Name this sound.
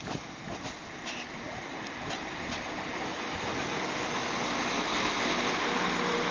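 train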